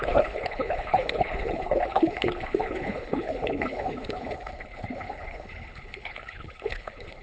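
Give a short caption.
Muffled underwater water and bubble noise from swimmers moving through the water, heard on a submerged camera.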